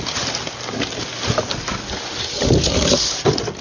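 Cardboard boxes and packaging being handled and slid on a tabletop: rustling and scraping, with a few knocks, the loudest a little under three seconds in.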